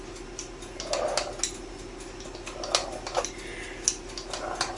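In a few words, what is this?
pizza cutter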